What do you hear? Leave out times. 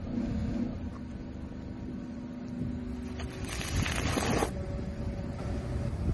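A car rolling slowly on wet asphalt, its engine and tyres giving a steady low rumble with a faint hum.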